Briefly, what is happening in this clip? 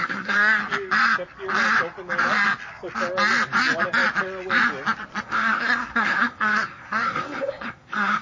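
A flock of domestic ducks quacking, many loud calls overlapping in rapid succession.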